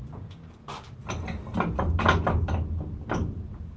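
Irregular metal clunks and rasping scrapes as a hacksaw caught in a steel electric-motor stator is worked about in a vise, a dense run of them in the middle with the loudest knock about two seconds in.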